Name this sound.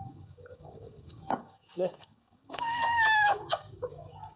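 cat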